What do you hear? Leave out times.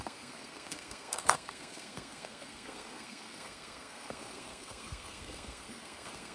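Creek water running steadily, with a few sharp clicks.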